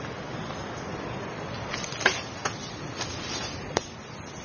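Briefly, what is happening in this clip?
Footsteps crunching through dry leaf litter and bamboo twigs.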